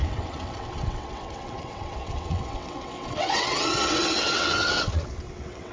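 An RC crawler's electric motor and geartrain whining: the pitch rises about three seconds in, holds for about a second and a half, then cuts off suddenly. A low, uneven rumble runs under the first half.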